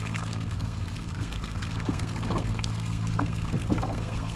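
Water splashing and trickling against the side of a small fishing boat, over a steady low motor hum.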